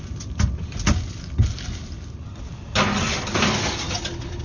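A silicone spatula spreading sliced almonds on a foil-lined sheet pan, with a few light taps, over a low steady hum. About three seconds in comes a louder rustling, scraping noise lasting about a second as the pan goes onto the oven rack.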